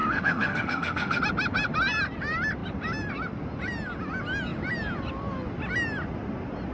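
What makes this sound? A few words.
gull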